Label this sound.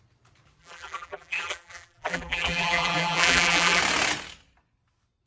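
impact wrench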